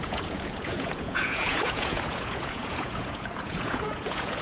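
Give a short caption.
Steady rush of the river current along the bank, mixed with wind noise on the microphone.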